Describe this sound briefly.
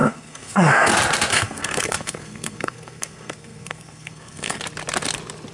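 Handling noises: scattered clicks and rustling.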